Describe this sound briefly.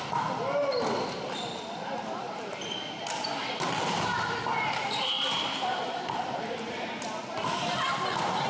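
Volleyball play in a gymnasium: sharp knocks of the ball being hit and bounced, short high squeaks of sneakers on the hardwood floor, and players' voices echoing in the hall.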